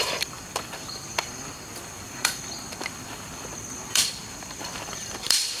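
Sharp wooden knocks at irregular intervals: a wooden stick striking wooden stakes set in the ground. The last knock, about five seconds in, is the loudest.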